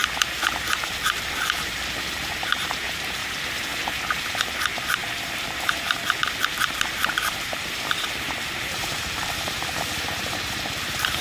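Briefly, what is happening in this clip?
Water boiling in a frying pan with eggs in it, a steady bubbling hiss.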